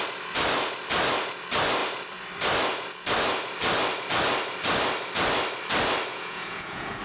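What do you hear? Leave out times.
Glock 21 pistol firing .45 ACP Hornady Critical Duty 220-grain +P rounds in an indoor range.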